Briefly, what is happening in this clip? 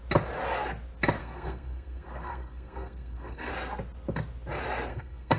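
Shopsmith jointer blades held in a wooden jig, rubbed back and forth on a wetted 220-grit diamond sharpening stone.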